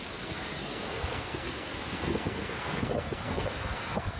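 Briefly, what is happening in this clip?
Rough sea surf breaking and washing up the beach: a continuous rush and hiss of foaming water.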